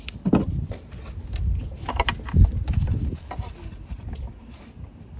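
Irregular clicks, taps and knocks of hand work in a car engine bay: a screwdriver pressing the release on a plastic fuel-line quick connector while the line is worked off, with some rustling of handling.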